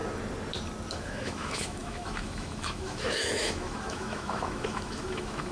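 A mouthful of black-bean-sauce noodles slurped in one loud burst a little past halfway, with chewing and a few light clicks of chopsticks against a ceramic bowl around it.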